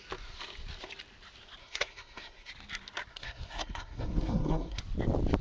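A dog panting hard right at the microphone, loudest and heaviest over the last two seconds, after a stretch of scattered clicks and rustles. It is out of breath from running fetch.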